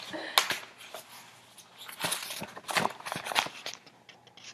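Paperback book pages rustling and flapping as they are turned and the book is handled, in several irregular bursts that die away about four seconds in.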